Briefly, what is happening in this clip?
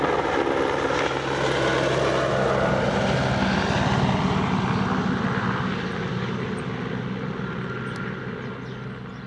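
Eurocopter AS350 single-engine turbine helicopter flying low.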